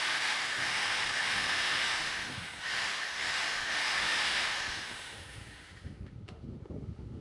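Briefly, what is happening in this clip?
The electric motor of a Planet Power PH26RE 26 mm hammer drill, running on a test after its forward/reverse switch has been repaired.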